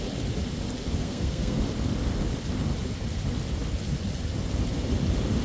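Wind buffeting the microphone in a continuous, fluctuating low rumble, over the hiss of small waves breaking on a sandy beach.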